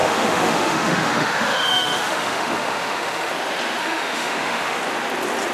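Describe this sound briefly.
Rosenbauer RTX electric fire engine moving off slowly: a steady rushing hiss of tyres and running gear, with no engine note or siren.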